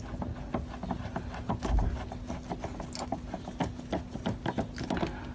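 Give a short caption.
Hand screwdriver turning a screw into the plastic base of a pressure washer.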